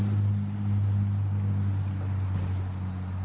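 A motor vehicle's engine running, a steady low hum.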